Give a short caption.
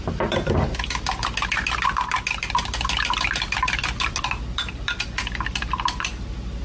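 Wooden chopsticks beating a raw egg in a glass mug.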